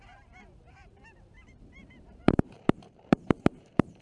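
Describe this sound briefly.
Geese honking overhead.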